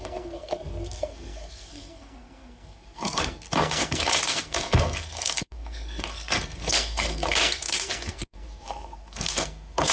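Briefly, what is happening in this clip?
Hands squeezing and pressing slime: irregular sticky squelches and crackles.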